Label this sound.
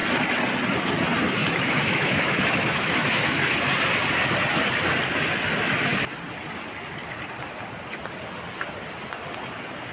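floodwater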